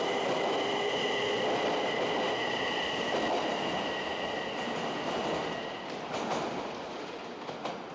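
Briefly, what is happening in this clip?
JR Kyushu 885 series electric express pulling out and running past: a whine in several steady tones, with wheels clicking over rail joints.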